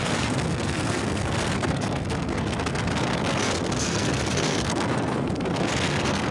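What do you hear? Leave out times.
Bass boat running at speed across open water: a steady, loud rush of wind over the microphone mixed with outboard engine and water noise.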